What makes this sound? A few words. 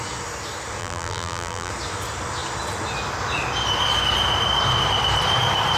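ambience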